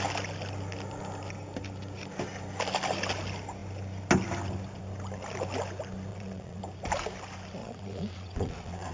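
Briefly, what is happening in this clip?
A hooked smallmouth bass splashing at the surface beside a small boat as it is played in and netted, heard as scattered sharp splashes and knocks over a steady low hum.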